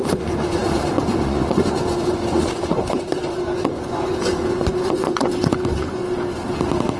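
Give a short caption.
Inside a moving vehicle: a steady road and engine rumble with a constant hum. About a dozen sharp clicks and knocks come at uneven intervals, some in quick pairs, like interior rattles or taps against the window.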